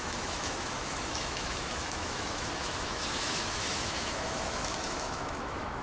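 A cup of water poured into a hot clay pot of toasted rice, giving a steady hissing rush. The high part of the hiss falls away near the end.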